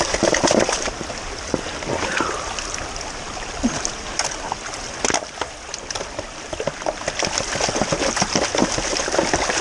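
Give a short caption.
Gold pan of creek gravel being worked in the water.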